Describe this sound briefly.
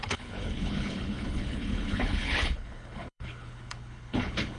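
A single sharp clack as the wet bar's refrigerator door is shut, over a steady low mechanical hum. After a cut, a few lighter knocks.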